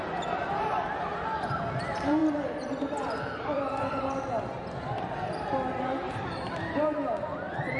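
A basketball bouncing on a hardwood court during play, under the steady overlapping chatter and calls of spectators and players.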